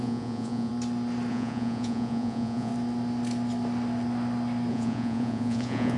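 A steady low hum that holds one pitch throughout, with a few faint scattered clicks.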